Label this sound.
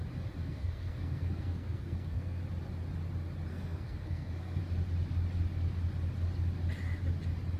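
ship engine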